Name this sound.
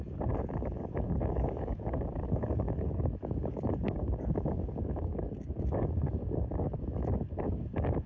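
wind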